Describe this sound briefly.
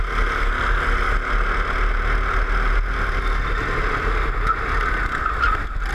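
Go-kart engine running at speed under the driver, heard from the driver's seat as a steady, loud drone.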